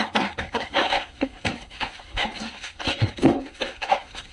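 Hand trowel scraping mortar across a concrete countertop in short, repeated strokes, about two or three a second, with one sharper knock about three and a half seconds in.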